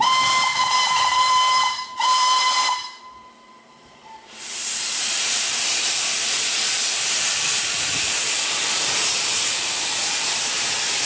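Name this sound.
steam locomotive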